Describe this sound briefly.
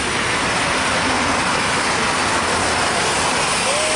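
Steady running noise of a 7.25-inch gauge miniature railway train rolling along the track.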